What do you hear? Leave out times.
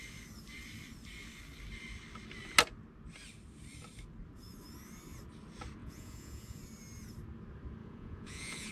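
Small electric motors of radio-controlled scale construction machines whining, the pitch rising and falling as they work.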